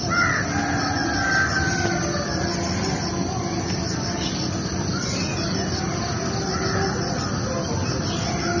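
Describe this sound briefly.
Birds calling again and again in the background over a faint, steady high-pitched whine.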